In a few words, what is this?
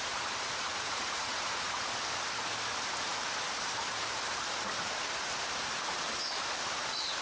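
rain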